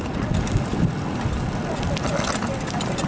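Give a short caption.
Steady noise of riding a bicycle on a paved trail: wind on the microphone and tyre rumble, with scattered small clicks and rattles.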